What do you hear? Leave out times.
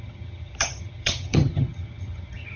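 Light taps and clicks of painting tools working paint onto a surface.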